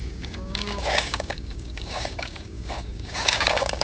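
Bursts of rustling and scraping as a bag of fishing rods is handled in long grass, a little after one second, around two seconds and again near the end, over a steady low rumble of wind on the microphone.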